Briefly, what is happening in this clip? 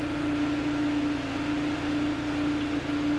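A running engine or motor-driven machine droning steadily, with a constant low hum over a rumble.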